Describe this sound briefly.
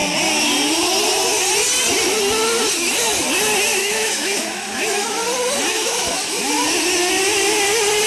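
Loud, overlapping whine of several 1/8-scale nitro RC truck engines, small two-stroke glow engines, revving up and down as the trucks accelerate and lift off around the track.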